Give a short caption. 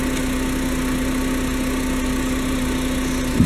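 Volkswagen Jetta wagon's engine idling steadily.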